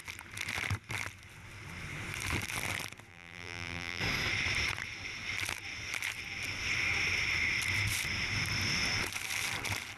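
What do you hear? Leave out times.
Jet ski engine running at racing speed, heard from on board, its steady whine fading and coming back several times. The hull slams over choppy water, with repeated sharp knocks and spray and wind hitting the microphone.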